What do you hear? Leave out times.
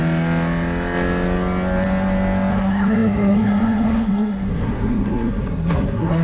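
Spec Miata's four-cylinder engine heard from inside the stripped race-car cabin, pulling hard at racing speed.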